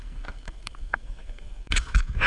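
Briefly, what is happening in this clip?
Sounds aboard a fishing boat at sea: a steady low wind rumble on the microphone, water sloshing, and scattered knocks.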